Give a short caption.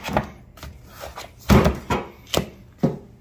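Handling noise from a paperback manual being closed and a handheld plastic code reader being moved on it: a run of rustles and short knocks.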